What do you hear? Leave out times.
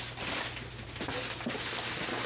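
Rustling and crinkling of paper and plastic packaging being handled, in irregular bursts.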